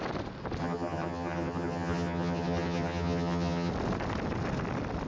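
Wind rushing over the microphone with road noise from a convertible driving with its top down, a steady low rumble throughout.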